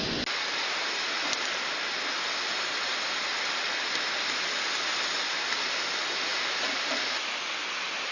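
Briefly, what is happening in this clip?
Steady hiss and sizzle from a small tabletop grill with canned whelks cooking on its wire mesh.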